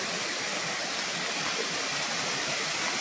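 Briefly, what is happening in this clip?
Shallow mountain stream running over stones.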